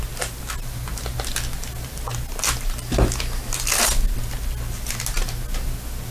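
Trading card pack wrapper being torn open and crinkled by hand, an irregular run of crackles and short tearing rasps, loudest about three to four seconds in, followed by cards being slid out.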